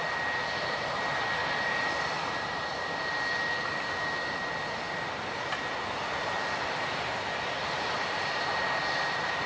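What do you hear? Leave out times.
Jet airliner engines running steadily: a constant high whine over a broad, even engine noise, with no clear rise or fall.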